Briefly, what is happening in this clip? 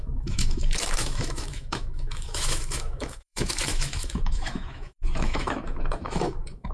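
A foil pack of 2020 Bowman's Best trading cards is torn open and the cards are handled. The wrapper crinkles and tears, and there are many short clicks and rustles as cards slide against each other, with the sound cutting out briefly a few times.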